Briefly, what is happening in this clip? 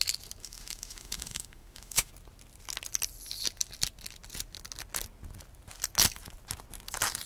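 Shell of a hard-boiled brown egg being cracked and peeled off by fingers: a run of sharp crackles and small snaps, with bursts of crinkly shell-and-membrane tearing. The sharpest snap comes late on.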